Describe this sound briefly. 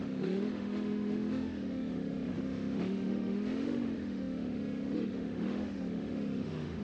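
ATV (quad) engine under race throttle.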